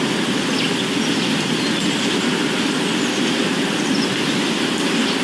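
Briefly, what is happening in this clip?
Steady ambient noise bed: an even hiss over a low rumble, with a few faint high chirps.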